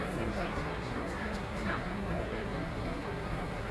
Taipei Station, Taipei city, Taiwan - soundwalk
Taipei City, Zhongzheng District, 台北車站(東三)(下客)